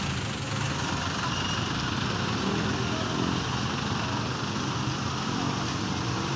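Passenger jeepney's diesel engine running as it pulls past close by, its note climbing a little around the middle, over the steady noise of street traffic and motorcycles.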